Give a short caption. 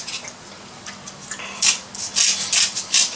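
Atlantic red crab leg shell being snipped with kitchen shears and cracked: a scattered series of short, sharp crunches and snaps.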